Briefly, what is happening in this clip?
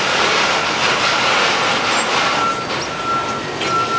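Container wagons rolling slowly on rails during shunting: a steady rumble of wheels on track with a thin, high wheel squeal coming and going, and a few sharp clicks as wheels cross rail joints.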